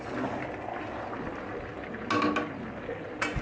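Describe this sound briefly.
Mutton curry bubbling and sizzling in a metal kadai while a spatula stirs it, with a few sharp knocks of the spatula against the pan.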